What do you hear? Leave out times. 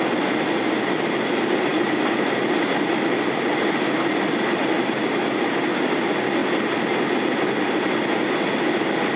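Steady cabin noise inside a Boeing 737-800 in flight: the even hum of its CFM56-7B turbofan engines and rushing airflow, with a faint steady high whine on top.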